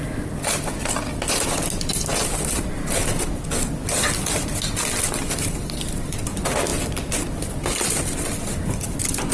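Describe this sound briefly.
Rustling and crinkling of paper and packaging handled at close range while scrapbooking flowers are picked out, a run of irregular crackles and ticks.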